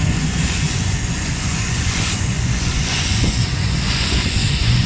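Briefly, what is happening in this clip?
Engines of a passenger ferry running steadily under way, a constant drone mixed with the rush of water along the hull.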